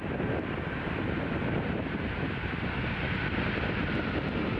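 Boeing 747 freighter's jet engines running with a steady, heavy roar as the aircraft rolls out on the runway after touchdown. Wind buffets the microphone.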